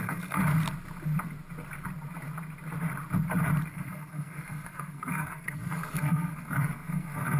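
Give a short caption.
Water rushing along the hull of a GP14 sailing dinghy under way, with irregular slaps of water against the boat.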